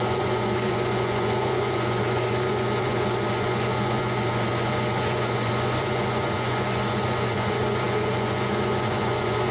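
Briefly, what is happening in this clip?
Metal lathe running steadily with its gear whine while a threading tool takes another pass to deepen the internal 24 TPI thread in a titanium suppressor tube.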